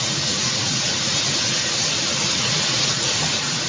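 Meat and mushroom filling sizzling steadily in a nonstick wok as it is stirred and turned with a wooden spatula.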